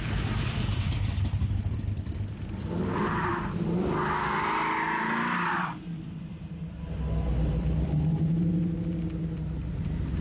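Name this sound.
car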